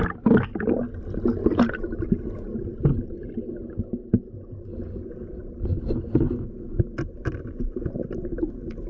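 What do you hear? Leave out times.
Muffled water sloshing and gurgling, as picked up by a camera in the river water.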